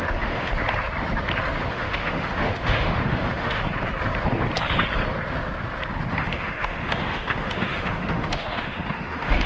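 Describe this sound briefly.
Wind buffeting the microphone of a camera on a slalom windsurf board racing over choppy water, with water rushing and the hull slapping the chop in many small sharp knocks.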